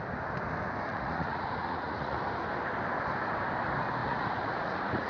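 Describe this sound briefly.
Steady rumble of motor vehicle and traffic noise, with no single sound standing out.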